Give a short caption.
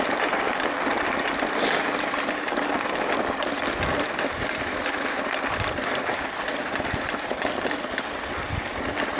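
Mountain bike rolling over a rough dirt and gravel track: a steady crunch of tyres with constant small rattles and knocks from the bike.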